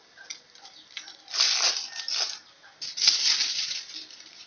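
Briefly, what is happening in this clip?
Aluminium foil crinkling and rustling in a series of short bursts as it is wrapped and folded around a food roll by hand.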